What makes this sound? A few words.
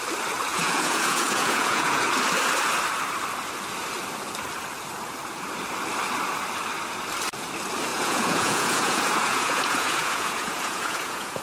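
ocean waves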